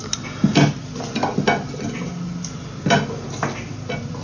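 Irregular light knocks and clicks of kitchen handling: beet slices and a knife moved about on a wooden cutting board and set down on a ceramic plate.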